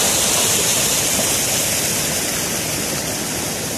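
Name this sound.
stream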